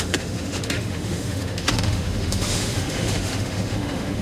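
Motorhome on the move, heard from inside the cab: a steady low engine and road rumble with a few sharp knocks and rattles from the body and fittings, several in the first half-second and another about two seconds in.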